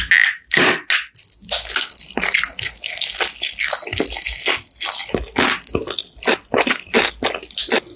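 Close-miked eating: a fast, irregular run of crunches as food is bitten and chewed.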